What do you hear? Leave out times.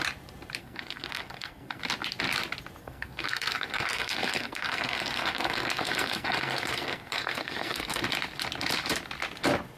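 Thin plastic accessory bag crinkling and rustling as SATA cables are handled and pulled out of it. The crinkling comes in irregular spells for most of the time.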